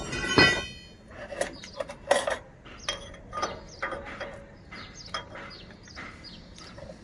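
Metal truck hub parts and tools clinking and knocking as they are handled. There is a louder metallic scrape in the first second, then a scatter of short clicks.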